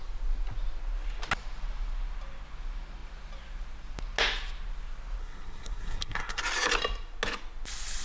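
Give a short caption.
Kitchen cooking sounds: a few sharp knocks and clatters of pans and utensils.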